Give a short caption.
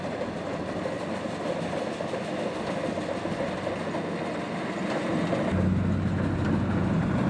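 Kubota rice combine harvester running in the field as it cuts rice, a steady engine and machinery drone.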